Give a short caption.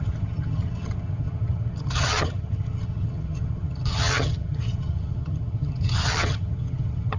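Leaf-spring steel cleaver slicing lemongrass on a wooden chopping block: several long scraping strokes over a steady low rumble.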